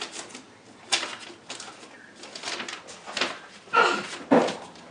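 Scattered light knocks and rustles of handling under a kitchen wall cabinet as a marked template is taken down. A brief vocal sound, coo-like, comes about four seconds in.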